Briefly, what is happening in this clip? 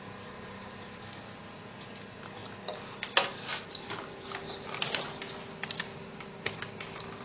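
Scattered small clicks and knocks of handling.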